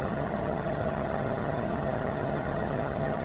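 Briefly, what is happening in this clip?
Helicopter engine and rotor noise: a steady drone with a constant mid-pitched whine, unchanging throughout.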